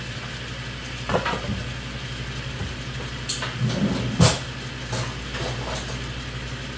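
Kitchen utensils clinking and knocking a few times, as a spoon and containers are handled for ginger-garlic paste, over a steady low hum. The loudest knock comes about four and a half seconds in.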